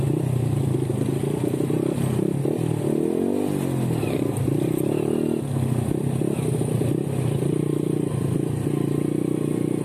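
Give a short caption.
Honda Win 100 single-cylinder four-stroke motorcycle engine running while riding a rough dirt trail.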